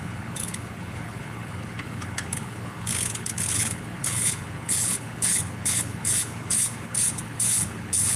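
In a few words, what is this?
ratchet wrench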